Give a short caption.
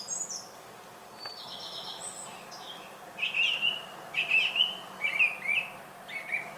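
Songbirds singing: quick runs of short, high chirps and trills, one phrase after another.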